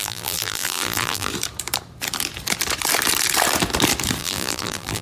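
Foil wrapper of a trading card pack crinkling and tearing as it is pulled open by hand, in irregular crackling bursts with a brief lull about two seconds in.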